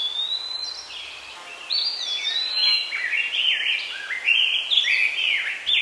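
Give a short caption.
Wild birds calling and singing.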